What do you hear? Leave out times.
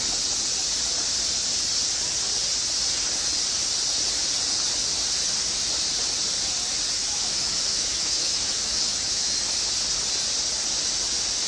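Steady, high-pitched drone of cicadas calling in chorus.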